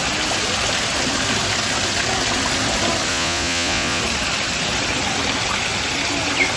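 Steady rush of running water in an otter pool, with an Asian small-clawed otter giving two short, high, rising chirps near the end.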